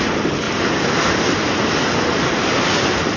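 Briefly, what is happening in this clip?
Wind buffeting the microphone hard in slow gusts, over the wash of waves on the river.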